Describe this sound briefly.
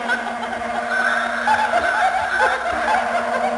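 Many overlapping, rapidly warbling laugh-like sounds over a steady low hum.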